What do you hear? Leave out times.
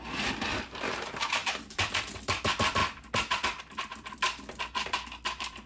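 Dry dog kibble rattling and clattering as a scoop digs through it in a plastic storage bin. Later come fainter clinks as a dog eats from a stainless steel bowl.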